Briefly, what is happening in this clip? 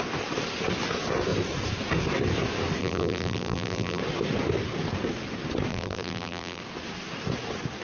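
Mount Kelud volcano erupting.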